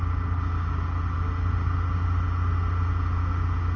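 Steady low mechanical hum in the background, unchanging throughout, with a fainter higher tone above it.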